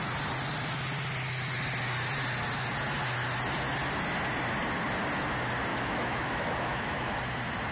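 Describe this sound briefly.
Passenger express train hauled by a WDP-4D diesel locomotive passing at speed, a continuous rush of coach wheels on the rails.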